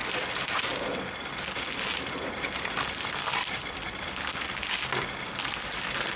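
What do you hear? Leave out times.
Hands squeezing and kneading balloon stress balls filled with Orbeez water beads and glitter: an uneven squishing and crinkling with many small crackles.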